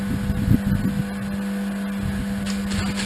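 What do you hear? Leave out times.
An electric motor running with a steady hum. A few dull knocks and thumps come over it.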